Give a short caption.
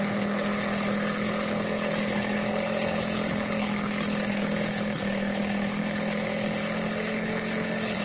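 Honda ATC200M single-cylinder four-stroke engine cold-starting on choke.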